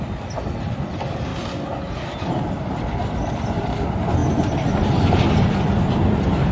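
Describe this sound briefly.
Container freight train's wagons rolling past close by.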